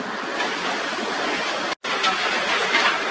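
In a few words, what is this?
rain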